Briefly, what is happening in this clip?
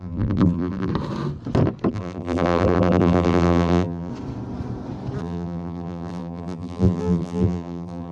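Handling noise with a few sharp knocks.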